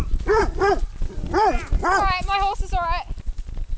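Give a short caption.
A ridden horse moving over rough ground: irregular hoofbeats and jolting thumps under heavy wind and handling rumble on the camera's microphone.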